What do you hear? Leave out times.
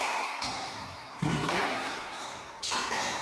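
Squash rally.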